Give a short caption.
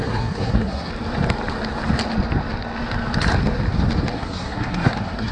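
Wind buffeting the microphone over the rumble and rattle of an e-mountain bike rolling over a rough trail, with scattered sharp clicks and knocks from the bike and the ground.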